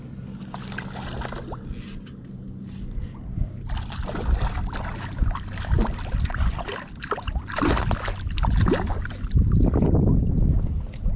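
Water splashing and sloshing in irregular bursts around a small snook being handled by a wading angler. The splashes start about three and a half seconds in, after a faint steady low hum.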